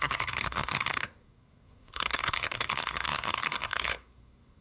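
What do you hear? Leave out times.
Royal Kludge RK H81 gasket-mounted mechanical keyboard being typed on.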